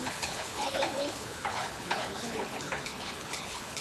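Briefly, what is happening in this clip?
Food sizzling on a tabletop grill pan, with scattered light clicks and taps of utensils against it.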